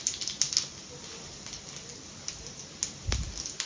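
Cumin seeds crackling and popping in hot oil in a small pan for a tadka, the pops thick at first and thinning out after about a second. A dull low thump about three seconds in.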